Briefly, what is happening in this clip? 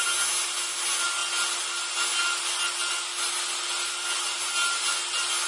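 Kress milling motor on a Stäubli TX60 robot arm cutting into a block.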